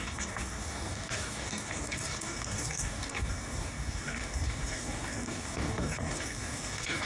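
Steady crackling sizzle like food frying in hot oil, dotted with sharp pops. A few louder clicks and knocks come near the end.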